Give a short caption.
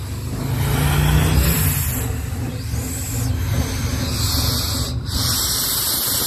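Vintage 4-4-0 steam locomotive, Virginia & Truckee No. 22 "Inyo", hissing steam in repeated bursts over a low rumble beside its wooden coach.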